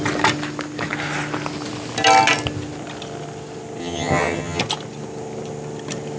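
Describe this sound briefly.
Metal clicks and clinks as gear levers are worked off a Grillo G131 walk-behind tractor's gear linkage.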